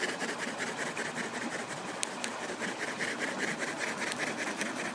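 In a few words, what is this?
pencil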